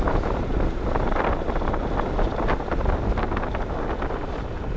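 Wind buffeting the microphone of a camera on a moving motorcycle: a steady, loud low rumble with irregular gusty flutters on top.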